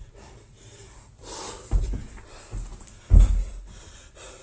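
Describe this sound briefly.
Heavy breathing from an athlete doing bar-facing burpees, with several thuds of the body dropping to a rubber gym floor and feet landing from jumps over a barbell.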